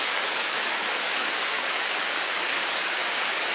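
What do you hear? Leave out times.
75-tonne-class liquid-propellant rocket engine in steady firing on a test stand: an even, unchanging hiss with little low rumble.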